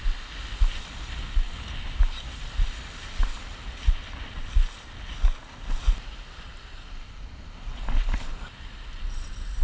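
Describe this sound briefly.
Wind buffeting an action camera's microphone over breaking surf and water washing around.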